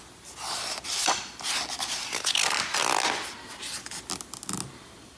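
A picture book's paper page being handled and turned: soft rustling and rubbing of paper, with a sharp tap about a second in and a louder rustle about two and a half seconds in.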